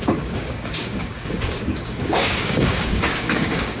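Low household handling noise while people move among wrapped gifts: faint scattered rustles and knocks, with one louder, sharp brief noise a little past halfway.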